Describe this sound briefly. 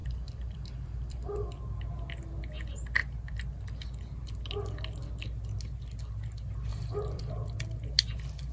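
A cat eating wet food from a plate, with wet chewing and small clicks of its mouth.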